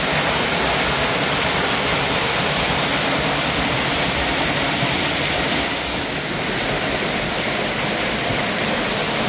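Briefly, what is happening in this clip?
Narrow waterfall pouring into a rocky plunge pool.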